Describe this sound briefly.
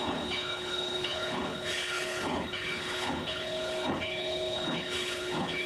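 Narrow-gauge K-36 class 2-8-2 steam locomotive hissing steam.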